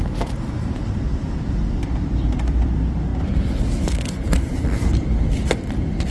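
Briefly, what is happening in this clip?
Socket wrench working on the thermostat housing nuts: scattered metallic clicks and scrapes of the socket and ratchet on the nut, over a low rumbling handling noise.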